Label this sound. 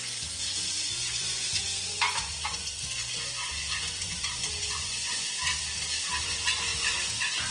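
frying food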